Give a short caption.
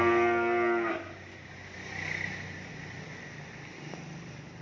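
One of the cattle mooing.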